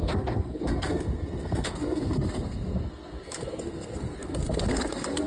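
A cage of male domestic pigeons cooing, low throaty coos overlapping throughout, with short clicks and a wing flap among the birds.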